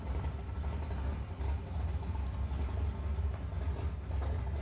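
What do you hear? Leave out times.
A Subaru WRX and a twin-turbo Audi A4 idling at a drag strip start line, heard from a distance over a heavy, steady low rumble, with no revving or launch.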